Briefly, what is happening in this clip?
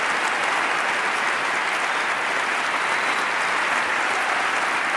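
Large audience applauding, a dense, steady wall of clapping that holds at an even level throughout.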